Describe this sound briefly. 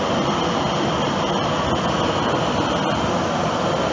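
High-velocity propane forge burner running at high fuel output, a loud, steady jet-like rush of gas and flame.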